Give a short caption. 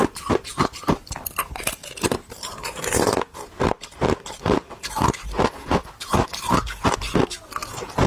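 Ice crunched between teeth close to the microphone.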